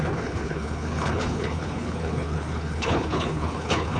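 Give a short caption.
Tata Hitachi 200 hydraulic excavator's diesel engine running steadily under digging load. Its bucket knocks and clanks in rock and soil.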